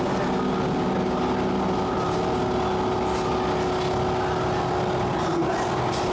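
A loud, steady mechanical hum of a running motor or engine, with a constant tone through it.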